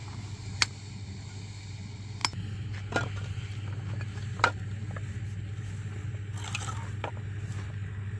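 Masonry trowels scraping mortar and tapping hollow concrete blocks into place on a wall, with four sharp clinks in the first half. A steady low motor hum runs underneath.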